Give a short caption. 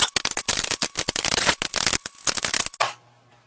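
Rapid, irregular metallic clicking and rattling as a steel-plate-mounted worm gear reducer and its bolts are handled and fitted onto a steel frame.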